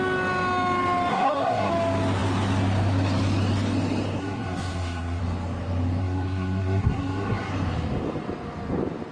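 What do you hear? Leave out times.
Fire department tower ladder truck's engine rumbling as it pulls out and drives off.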